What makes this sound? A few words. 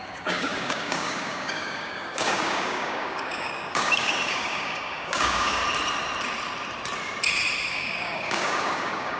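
badminton racket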